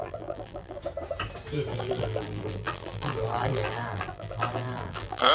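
Rooster making a series of low calls, with a louder, higher call near the end.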